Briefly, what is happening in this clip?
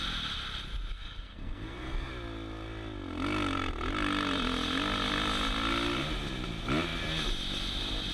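Kawasaki KX450 motocross bike's single-cylinder four-stroke engine revving hard, its pitch rising and falling again and again as the rider opens and closes the throttle through the turns and jumps.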